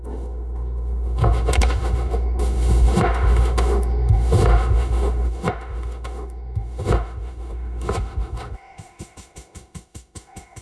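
A kitchen knife cutting raw chicken on a wooden cutting board: sharp irregular knocks of the blade hitting the board, about a second apart, over a low steady hum. Near the end, salt and pepper are shaken over the chicken in a steel bowl, a quick even run of light ticks.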